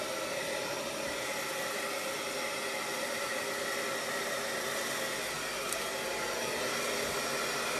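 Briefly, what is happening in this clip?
A few sharp clicks from plastic film being pressed onto tape.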